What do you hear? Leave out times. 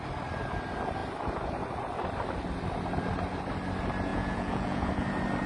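ATV engine running under way, with wind buffeting the microphone.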